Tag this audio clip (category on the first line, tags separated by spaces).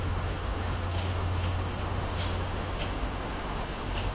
Soundscapes > Nature
birds dogs europe field-recording nature rural slovakia